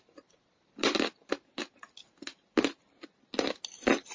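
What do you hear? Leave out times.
Chalk being bitten and chewed: many short, irregular crunches.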